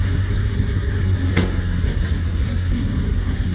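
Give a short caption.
Cat 320D L hydraulic excavator's diesel engine running steadily under load, its pitch shifting slightly as the arm swings and digs. Now and then there are sharp knocks.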